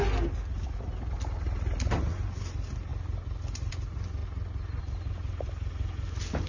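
Open safari vehicle's engine running with a steady low rumble, with a few short knocks and rattles.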